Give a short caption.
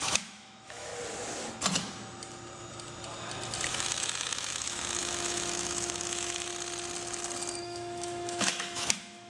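CNC template sewing machine stitching quilting lines in a down-jacket sleeve panel.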